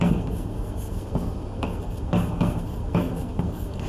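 Chalk on a blackboard as characters are written, heard as a string of short, separate taps and scrapes, one per stroke.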